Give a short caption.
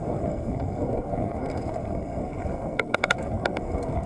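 Mountain bike riding fast along a dirt forest singletrack, heard from an onboard camera.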